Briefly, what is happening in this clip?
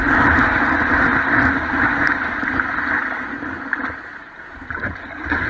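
Broken surf washing and sloshing against a surfboard, heard from the board's nose close to the water.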